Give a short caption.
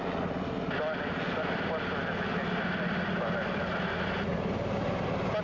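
NH90 NFH twin-turbine helicopter hovering, its main rotor giving a steady, fast blade beat over the turbine noise.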